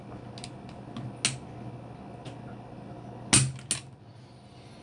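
Beretta 92FS dry-fired as its trigger is drawn with a trigger-pull gauge: a few faint clicks, then a sharp metallic click about three and a half seconds in as the hammer falls, followed by a second quieter click.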